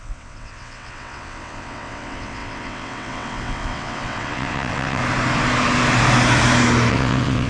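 A small car approaching along the road and passing close by: tyre and engine noise swells over several seconds, loudest about six to seven seconds in, then begins to fade, with a low steady engine hum underneath.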